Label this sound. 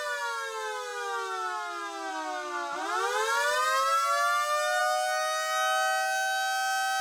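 air raid siren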